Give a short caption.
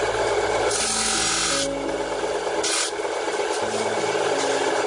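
Electric-motor-driven wire-making machine running steadily with a continuous rasping, rubbing noise.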